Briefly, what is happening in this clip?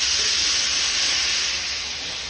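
Hot oil in a large kadai sizzling loudly as handfuls of masala-coated raw potato strips are dropped in for deep frying.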